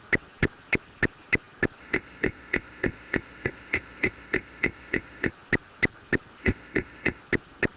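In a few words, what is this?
ticking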